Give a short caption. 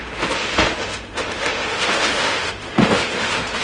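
Handling noise as packages and clothes are moved about.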